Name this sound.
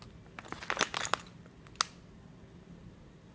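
plastic bag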